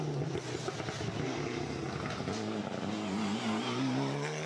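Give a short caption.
Rally cars' engines at full throttle, climbing in pitch through each gear and dropping at every upshift, over and over, with some tyre squeal.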